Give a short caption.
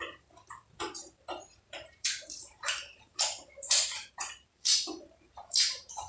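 Mouth sounds of eating close to the microphone.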